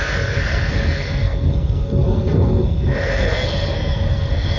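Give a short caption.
A woman's slow, deep breathing while she holds a standing forward-fold stretch to cool down.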